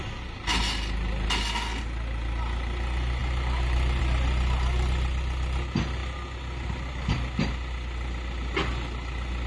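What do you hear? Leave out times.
Mahindra 475 DI tractor's diesel engine running steadily while its hydraulics tip the trailer bed up to dump a load of mud.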